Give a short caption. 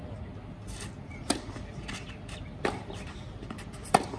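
Tennis rackets striking the ball in a rally.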